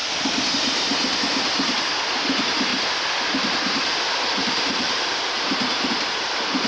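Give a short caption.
A ChS7 electric locomotive hauling a passenger train approaches with a rumble that grows steadily louder.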